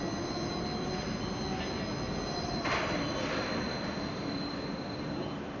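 Overhead travelling crane in motion: a steady machine whine with slowly shifting pitch and a thin high tone above it, with one metallic clank about two and a half seconds in.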